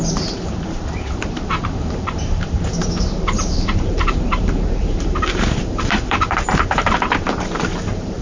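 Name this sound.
songbird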